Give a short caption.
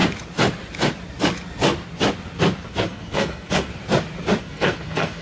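Two GWR steam locomotives, large prairie tank No. 4160 and Modified Hall No. 6960 Raveningham Hall, double-heading a train away from a standstill.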